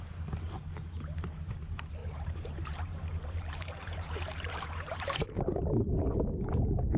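Water splashing and sloshing close to the microphone over a steady low rumble. About five seconds in it cuts abruptly to a muffled underwater rumble, the high sounds gone, as the camera goes under the surface while snorkelling.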